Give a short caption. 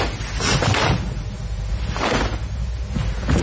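A karateka performing kata techniques.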